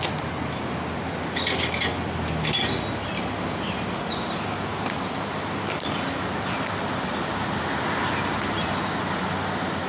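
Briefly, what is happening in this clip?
Steady low outdoor background hum, with a few light clicks and knocks from rope-rescue gear being handled.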